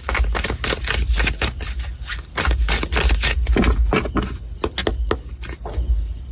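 A deck of tarot cards being shuffled by hand: a quick, irregular run of card flicks and slaps, with a louder cluster about three and a half seconds in.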